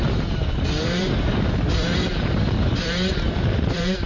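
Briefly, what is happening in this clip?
Dirt bike engine running hard.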